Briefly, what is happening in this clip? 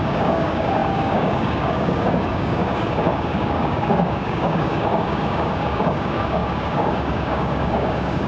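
Seibu Railway electric commuter train running at speed, heard from inside the front car.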